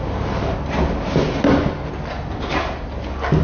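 A small cardboard box being handled and opened, with rustling and scraping and a sharp knock about one and a half seconds in, and another softer knock near the end.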